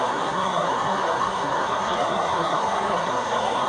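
Steady room noise, an even hiss like an air conditioner or fan running, with one faint click about two seconds in.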